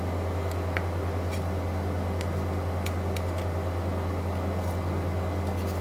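Steady low hum, as of a fan or running machine, with a few faint light clicks as a clear plastic flap is handled and turned over.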